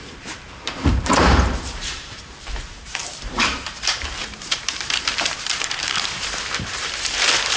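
A room door shut with a thud about a second in, then footsteps and light knocks, and near the end the rustle of a newspaper being opened.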